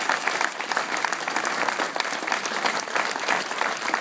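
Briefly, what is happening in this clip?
Audience applauding.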